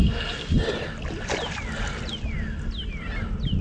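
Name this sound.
wind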